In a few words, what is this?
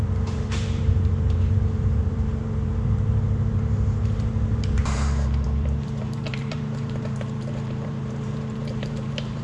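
machine hum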